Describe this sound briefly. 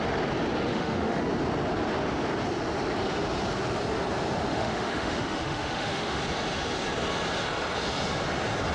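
Jet airliner engines, loud and close.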